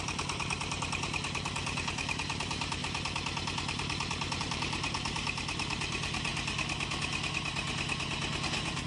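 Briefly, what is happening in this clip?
Engine of a small portable water well drilling rig running steadily under load as it drives the drill, with a rapid, even firing beat.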